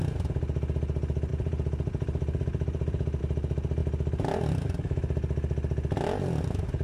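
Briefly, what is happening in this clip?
KTM Duke 390's single-cylinder engine through a MIVV titanium exhaust with its dB killer fitted, idling steadily.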